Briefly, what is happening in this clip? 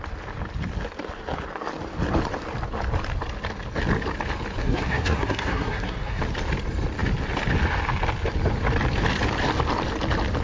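Lapierre GLP2 electric mountain bike riding over rough, rocky ground: a constant clatter of tyres on stones and the bike rattling.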